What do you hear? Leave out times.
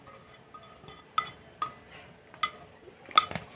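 Light clinks and knocks of a steel bowl and spoon against a plastic mixing bowl as rice is tipped and scraped in: about half a dozen scattered strikes, some with a short ring.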